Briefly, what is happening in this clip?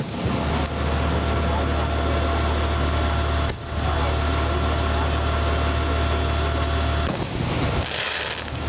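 Steady low hum of an idling engine, joined by a few sharp cracks of fireworks.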